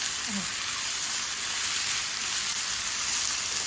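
Chopped onions frying in ghee in a pan, a steady sizzle as they are stirred with a spatula.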